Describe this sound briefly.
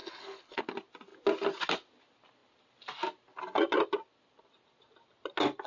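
Hands handling a CD and its cardboard sleeve, with scattered small clicks, rubbing and scraping as the disc is slid out.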